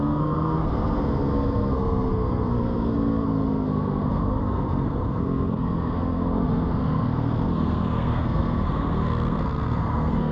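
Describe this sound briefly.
Dirt bike engine heard from the riding bike itself, pulling through the gears.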